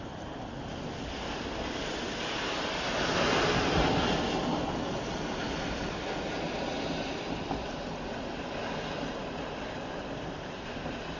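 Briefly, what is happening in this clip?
Steady rain with a faint, distant frog chorus. A car passes on the wet road.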